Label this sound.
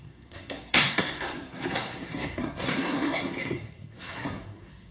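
bike lever clamp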